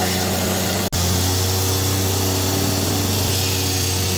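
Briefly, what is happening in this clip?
A belt grinder running steadily, its motor humming under the hiss of the abrasive belt grinding a steel blade.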